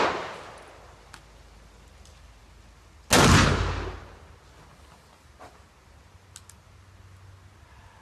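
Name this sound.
gunshot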